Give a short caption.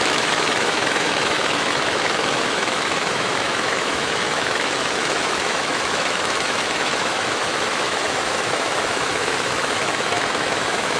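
Engines of several wooden fishing boats running under way, blended into a steady rushing noise of surf and wind.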